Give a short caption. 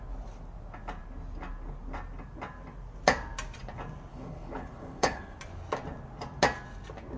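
Sheet-metal quarter panel being worked through an English wheel.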